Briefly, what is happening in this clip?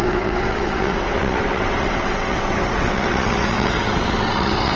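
GY6 four-stroke single-cylinder scooter engine running under way, heard from the rider's seat, its pitch stepping up and down as the throttle and road speed change.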